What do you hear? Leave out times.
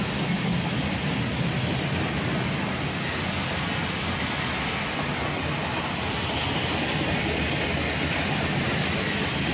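A freight train of empty flatcars rolling past: a steady rumble of steel wheels on the rails.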